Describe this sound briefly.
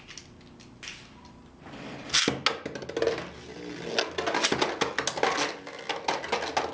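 Beyblade-style spinning tops in a plastic battle stadium.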